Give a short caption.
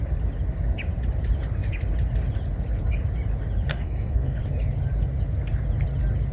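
Insects chirping in a steady high-pitched chorus with a faster pulsing trill beneath it, over a low rumble.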